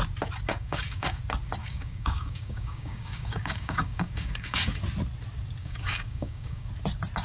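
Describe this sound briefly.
Packed starch powder crunching and squeaking as a series of sharp, irregular clicks that come in clusters, over a faint steady low hum.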